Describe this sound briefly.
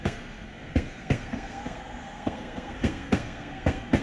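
JR East E231 series electric commuter train pulling away from a station. Its VVVF inverter traction motors give a rising whine as it starts off.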